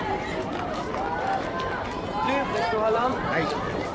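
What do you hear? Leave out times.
A crowd of schoolchildren chattering and calling out all at once, many high young voices overlapping, with running footsteps.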